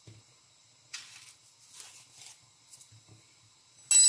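Ripe plantain being peeled by hand: faint soft rustles of handling, then a short, louder rip of the peel about four seconds in.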